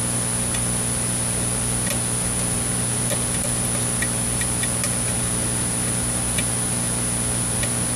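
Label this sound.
lock pick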